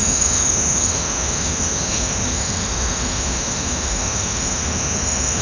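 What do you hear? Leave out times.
Dense insect chorus: a loud, steady, high-pitched drone.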